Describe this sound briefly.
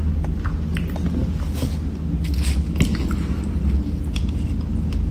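A person quietly chewing a mouthful of roasted sweet potato, with small wet mouth clicks.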